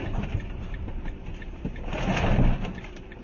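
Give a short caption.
Vehicle crash on a highway.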